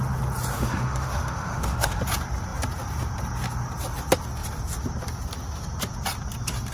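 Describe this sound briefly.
Split firewood pieces knocking and clicking now and then as they are shifted and settled in a wooden bundling rack, over a steady high insect chirr.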